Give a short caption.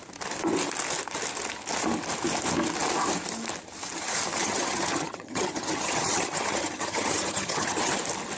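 Plastic courier mailer bag crinkling and crackling as it is handled and opened by hand, in irregular rustles with sharp little crackles throughout.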